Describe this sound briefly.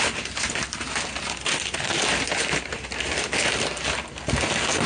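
Paper wrapping crinkling and rustling in irregular bursts as it is handled and pulled off a stack of comic books.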